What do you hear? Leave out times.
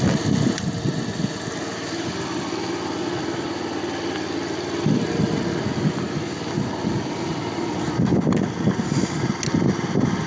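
Sukida Dragonfly 50cc scooter engine idling steadily.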